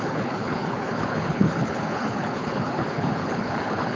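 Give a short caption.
Steady road and engine noise of a car driving at highway speed, heard from inside its cabin.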